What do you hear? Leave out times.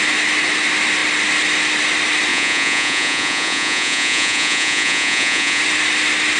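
JBC hot air rework station blowing hot air through its nozzle onto a phone board to melt an SMD component's solder.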